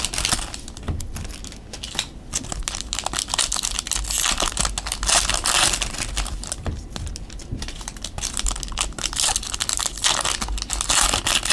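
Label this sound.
card pack wrapper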